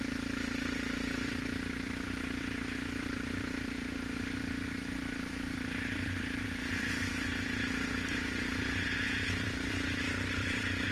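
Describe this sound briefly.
Single-cylinder four-stroke ATV engine running steadily under way on a dirt trail.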